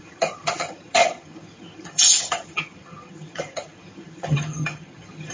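Irregular light clicks and knocks from a submersible borewell pump's shaft and stage stack being lifted and handled. The loudest knock, with a short hiss, comes a little under two and a half seconds in.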